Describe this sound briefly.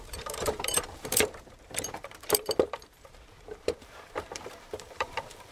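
Bullock cart on the move: the bullocks' hoof steps and the cart's wheels and frame knocking and rattling, heard as a continuous, irregular clatter of clicks and knocks.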